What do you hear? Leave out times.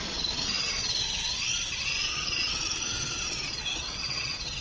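Radio-controlled prerunner truck driving and sliding on a driveway: a high-pitched motor whine that keeps rising and falling with the throttle. It briefly drops out a few times.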